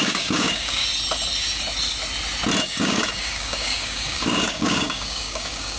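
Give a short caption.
Impact wrench hammering the clutch pressure-plate bolts onto the flywheel of a MAN TGS truck engine as the new clutch is fitted.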